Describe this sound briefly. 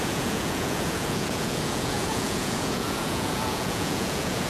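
River water cascading over a low weir and around boulders, a steady, unbroken rush of white water.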